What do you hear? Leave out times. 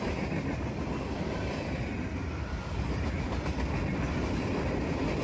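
Freight cars of a passing train rolling by close at hand: a steady loud rumble of steel wheels on the rails with clickety-clack over the rail joints.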